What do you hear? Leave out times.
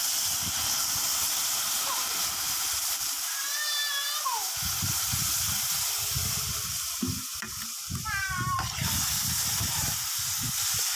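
Water poured into a hot aluminium pan of roasted semolina sizzles and hisses loudly.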